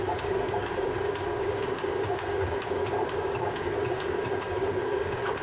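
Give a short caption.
Bambu Lab A1 3D printer printing: its stepper motors and fans run with a steady hum, and faint ticks come through now and then.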